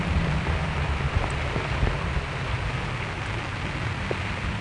Noord West Buitensingel, Den Haag - hydrophone rec of a rain shower
Mic/Recorder: Aquarian H2A / Fostex FR-2LE